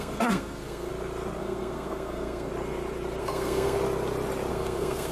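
Yamaha Aerox 155 scooter's single-cylinder engine running at steady revs, rising a little about four seconds in, as the scooter is ridden through a shallow stream.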